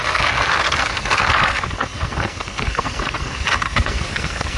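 Wind buffeting the microphone and water rushing past a moving motorboat: a steady, noisy rush with crackles and a low rumble, swelling briefly between a half and one and a half seconds in.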